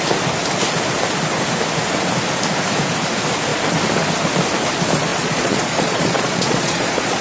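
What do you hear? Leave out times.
Steady rain falling, with many single drops ticking close by.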